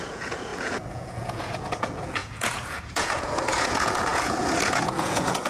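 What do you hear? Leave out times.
Skateboard wheels rolling on pavement, broken by repeated sharp, irregular clacks and slaps of the board hitting the ground.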